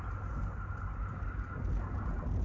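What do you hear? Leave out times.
Steady road and engine noise of a car at freeway speed, heard from inside the cabin.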